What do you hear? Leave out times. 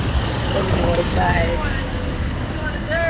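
Parking-lot ambience: a steady low rumble with faint voices speaking underneath.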